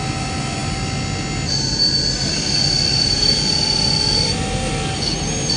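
Electric motors of a 1/14-scale RC wheel loader whining as it drives up a dirt slope with a loaded bucket, a thin high-pitched whine that starts, stops and changes pitch in steps with the throttle, over a low rumble.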